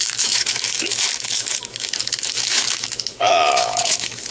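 Wrapper of a 2021 Bowman baseball card pack crinkling and tearing as it is torn open by hand, with dense small crackles. A short burst of voice about three and a half seconds in.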